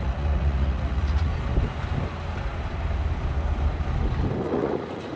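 Diesel engine of a LiuGong B160C crawler bulldozer running, with a strong deep rumble. The rumble falls away about four and a half seconds in.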